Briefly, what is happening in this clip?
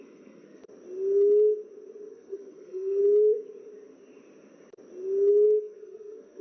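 Common emerald dove cooing.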